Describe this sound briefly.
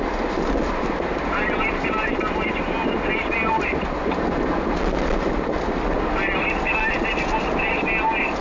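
Steady running and road noise of a car on the move. Faint, indistinct voices or chatter come and go a few times.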